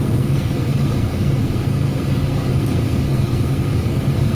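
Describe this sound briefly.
Steady low room hum.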